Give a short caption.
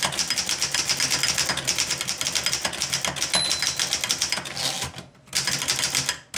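1927 Corona No. 4 portable typewriter, freshly serviced and working smoothly.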